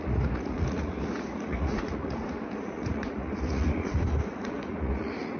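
Stickerless plastic 3x3 Rubik's cube being turned through an algorithm: faint, quick clicks of the layers turning, with soft handling thumps.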